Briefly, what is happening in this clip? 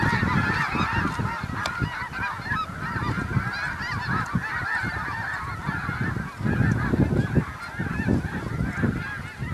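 A large flock of snow geese honking in a dense, continuous chorus of overlapping high calls.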